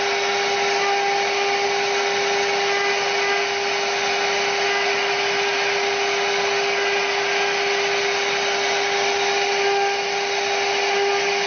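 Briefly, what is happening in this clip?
CNC router spindle running at a steady high whine while its small bit carves a relief pattern into wood, with the rough rasp of the cut over it.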